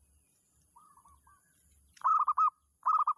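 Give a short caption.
Zebra dove (perkutut) cooing.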